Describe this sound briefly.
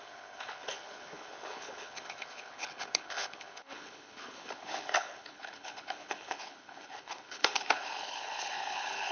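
A toy boat's small electric motor running with a steady whir, among clicks and knocks from handling.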